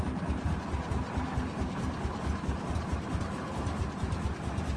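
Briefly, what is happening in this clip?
Rumley OilPull tractor's slow-speed kerosene engine running under way, a steady train of low exhaust beats as the steel-wheeled tractor drives along.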